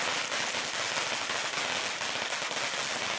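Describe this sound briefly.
Iron Man 'Fast Forward' firework fountain spraying sparks with a continuous hiss and crackle.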